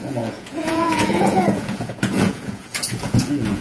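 A drawn-out wordless "ooh" from a person's voice, rising and falling in pitch, as a cardboard box is opened. A couple of short knocks from the box follow.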